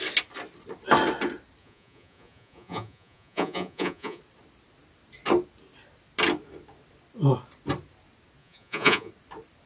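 Irregular light clicks and taps of small metal hardware, a nut and washers being fitted and turned onto a coffee-table leg bolt, about a dozen short knocks spread unevenly through the stretch.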